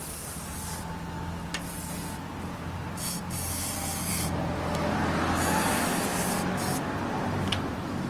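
Aerosol spray hissing in about five short bursts onto a bicycle handlebar, wetting the bar so a rubber grip will slide on.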